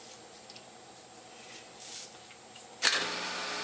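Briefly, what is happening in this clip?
Electric cutters of Norwalk-type juicers (Norwalk 290 and WHF Model 800) grating whole carrots fed down the feed tube.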